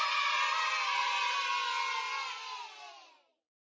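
A crowd cheering and shouting, sliding slightly down in pitch and fading out over about three and a half seconds, then silence.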